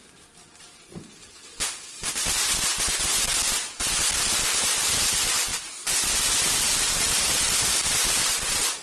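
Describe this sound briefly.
A ground fountain firework going off.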